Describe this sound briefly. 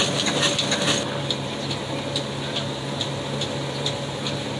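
Old black Ruston-type single-cylinder horizontal diesel engine running steadily under load, belt-driving a wheat grinding mill: a steady low hum with a fast regular beat.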